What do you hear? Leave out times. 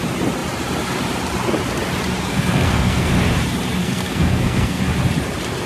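Heavy rain on the windscreen and roof of a moving vehicle, heard from inside the cabin, over the steady low hum of the vehicle's engine and wet-road noise.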